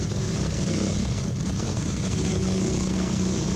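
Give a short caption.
Steady low hum of a running motor engine, shifting a little in pitch now and then.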